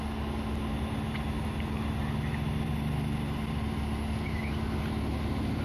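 Hitachi EX130 amphibious excavator's diesel engine running steadily with an even low hum.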